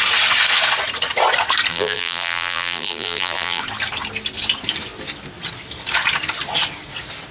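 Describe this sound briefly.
Hands washing raw squid in a plastic basin of water.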